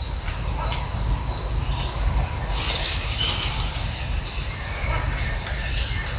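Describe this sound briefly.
Outdoor ambience with birds calling.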